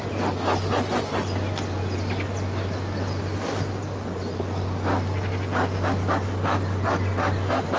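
Beehive parts being handled: a run of sharp clicks and knocks, at first scattered and then about three a second for a few seconds, as the hive boxes and frames are lifted and worked. A steady low hum runs underneath and stops shortly before the end.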